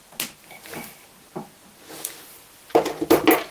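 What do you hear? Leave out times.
Small metal hand tools and tiny silver pieces clicking and clinking on a jeweller's bench.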